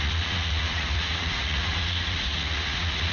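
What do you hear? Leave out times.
Car driving at speed, heard from a camera mounted outside on its hood: a steady rush of wind and road noise over a low rumble, with no clear rises or falls in pitch.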